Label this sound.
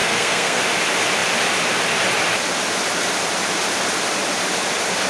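rain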